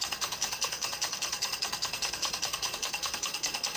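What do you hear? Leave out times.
Stuart Turner No. 9 horizontal model steam engine running on compressed air, its exhaust puffing in a fast, even beat.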